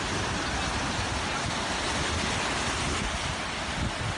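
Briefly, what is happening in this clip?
Waves breaking on the shore in a steady rush of surf, with wind buffeting the microphone.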